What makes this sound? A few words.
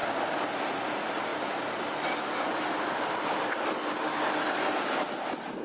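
tractor engine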